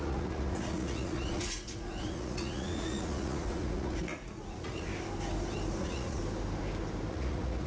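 Kitchen background: a steady hum from kitchen equipment, with a few clinks of metal utensils against a steel pan and a china plate. A sharp click comes about four seconds in, and the hum breaks off with it.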